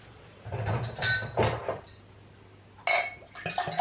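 A drinking glass clinks twice, a ringing chink at about a second in and a sharper one at about three seconds. Near the end, water begins pouring and gurgling from a large plastic bottle into the glass.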